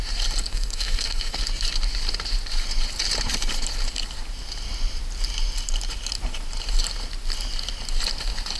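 Crinkling and rustling of self-adhesive ice and water shield membrane sheets being handled on roof boards, many short crackles close together, over a steady low rumble.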